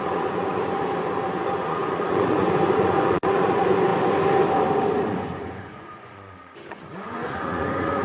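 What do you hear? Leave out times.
Car driving on a road, heard from inside the cabin: steady engine and road noise with some tonal hum.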